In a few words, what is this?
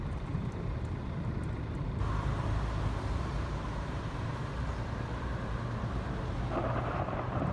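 thunder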